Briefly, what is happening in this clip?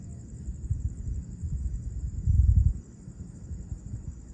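Steady chorus of night insects, a continuous high trill, over a low rumbling background.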